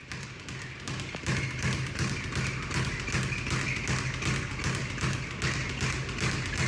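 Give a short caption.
A leather speed bag being punched and rebounding off its overhead board: a fast, continuous run of rhythmic taps.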